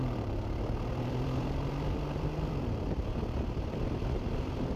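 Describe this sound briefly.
Mercedes-Benz E 500's 4.7-litre twin-turbo V8 running under way, heard close to the car with tyre and wind rush. Its note rises and falls several times as the car accelerates through the gears and lifts off.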